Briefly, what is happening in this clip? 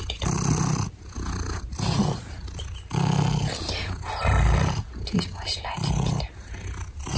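Domestic cat purring while being stroked on the head and chin.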